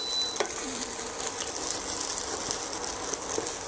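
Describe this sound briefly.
Fried rice sizzling in a nonstick wok while a wooden spatula stirs and turns it, with scattered light clicks and scrapes of the spatula against the pan over a steady hiss.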